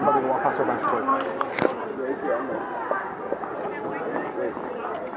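Overlapping chatter of several voices, none clear enough to make out, with one sharp knock about two seconds in.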